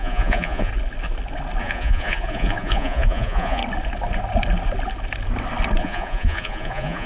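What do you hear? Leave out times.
Underwater water noise picked up by a camera moving through the sea.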